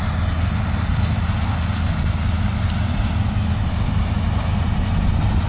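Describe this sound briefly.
Claas Senator combine harvester running as it cuts wheat at a distance: a steady low engine drone with the even hum of the threshing machinery over it.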